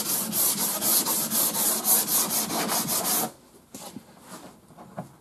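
Sandpaper rubbed by hand back and forth over a primed car body panel, a quick even rhythm of scratchy strokes, about four a second, sanding the primer up to a masking-tape line. The sanding stops abruptly about three and a half seconds in, leaving only a few faint ticks.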